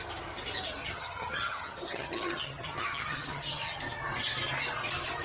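Rose-ringed (green ring-necked) parakeet chicks begging while being hand-fed: a rapid, uneven run of short squeaks and clicks.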